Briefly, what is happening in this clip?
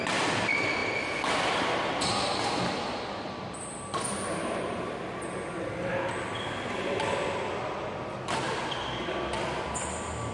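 Badminton rackets striking a shuttlecock during a rally.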